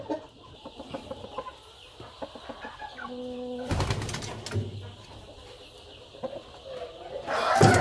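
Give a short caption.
Roosters crowing.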